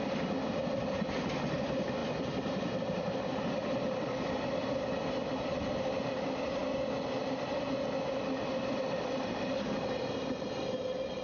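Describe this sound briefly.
JR Freight EF64 DC electric locomotive running by with its train.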